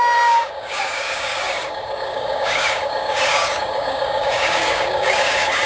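Electric motors of a radio-controlled toy excavator whining steadily, with the pitch shifting, as it drives forward on its tracks and lifts its boom. A brief high squeal comes at the very start.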